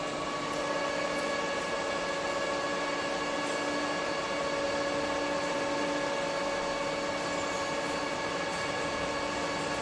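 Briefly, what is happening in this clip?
Steady mechanical hum of workshop machinery.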